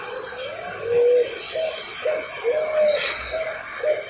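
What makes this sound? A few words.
bird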